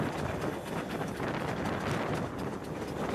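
Wind buffeting a microphone held out of a moving train's window, over the steady rumble of the carriages running along the track.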